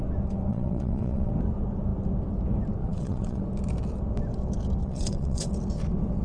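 Steady low rumble of a moving passenger train heard inside the car. From about three seconds in come short sharp crackles of a plastic crisp packet being handled and a potato crisp being crunched.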